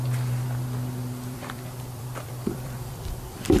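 A sheet of heavy birch plywood set down into a pickup truck's bed: a light knock, then one loud thud near the end. A steady low hum runs underneath until shortly before the thud.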